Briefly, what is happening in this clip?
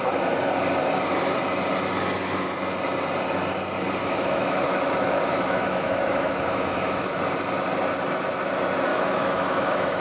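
Steady cabin noise of a Cessna 208B Grand Caravan in cruise: its single Pratt & Whitney PT6A turboprop engine and propeller running at an even, loud drone with faint steady tones, unchanging throughout.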